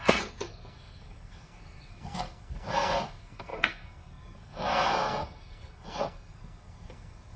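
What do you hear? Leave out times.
Hand tools working on a projector lamp's metal housing.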